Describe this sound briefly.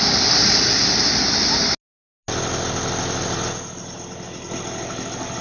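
Tractor-driven crop thresher, belt-driven from the tractor's shaft, running steadily with a continuous mechanical drone and hum.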